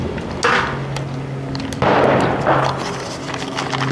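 Gunshots on a shooting range: one loud report about two seconds in that rings out in a long fading echo, and a fainter shot just before the first second.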